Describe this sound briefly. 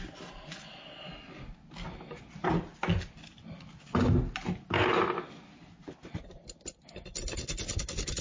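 Steel wrenches clinking and clanking against a hydraulic drive pump and its steel mounting bracket as bolts are worked, with runs of rapid clicking in between.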